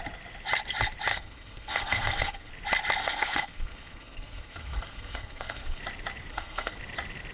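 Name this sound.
airsoft gun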